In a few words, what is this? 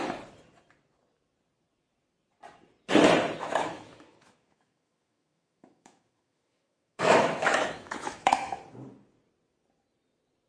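plastic toys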